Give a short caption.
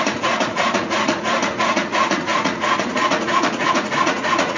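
Electric motor turning the drum of a homemade drum coffee roaster: a steady hum with a fast, even rhythmic clatter as the drum revolves.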